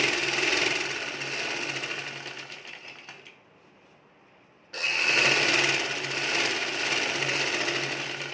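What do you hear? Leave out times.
Black Vidya domestic sewing machine stitching through fabric in two runs.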